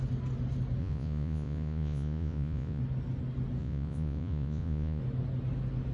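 Steady low hum with a rumble underneath: the background noise of a large arena hall, with no distinct events.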